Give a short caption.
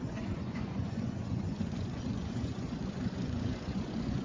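Steady low rumble of a bicycle rolling over grooved concrete pavement.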